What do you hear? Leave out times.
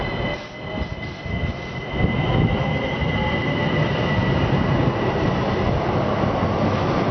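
MÁV Stadler FLIRT electric multiple unit running along the platform and passing close by: wheel-on-rail rumble with a steady high squeal and a whine that rises in pitch.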